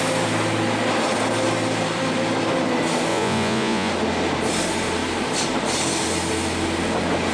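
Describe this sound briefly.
ÖBB Railjet passenger coaches running past close by on the track, a steady dense rolling noise.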